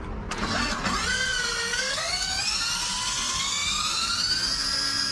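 Brushless electric motor and drivetrain of a 1/5-scale RC racing truck whining under throttle. The whine wavers at first, then climbs steadily in pitch for about three seconds as the truck speeds up, and levels off at a high, steady whine.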